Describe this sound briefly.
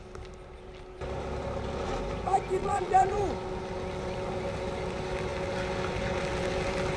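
A small car driving past close by on a dirt road.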